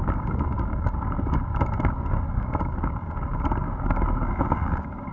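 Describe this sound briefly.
Bicycle riding over wet cobblestones: a constant rattling and jolting over wind and tyre noise.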